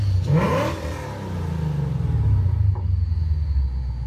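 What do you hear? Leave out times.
Supercharged 5.0-litre V8 of a 2015 Lexus RC F, fitted with aftermarket headers and an Armytrix exhaust, idling and being revved in repeated sharp throttle blips. Each blip rises quickly and falls back to idle.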